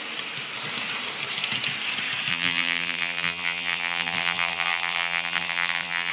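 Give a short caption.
Model railway trains running on track.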